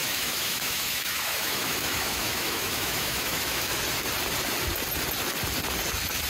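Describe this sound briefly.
Light rain falling on forest foliage: a faint, steady hiss with a few scattered drop ticks.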